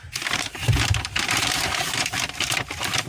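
Kraft-paper bag rustling and crinkling as a hand rummages inside it and handles the packaged groceries, starting about half a second in.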